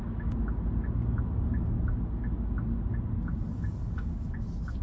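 Turn-signal indicator ticking in an even alternating tick-tock, about three clicks a second, over the steady low rumble of the car's engine and tyres heard from inside a Kia's cabin while turning right.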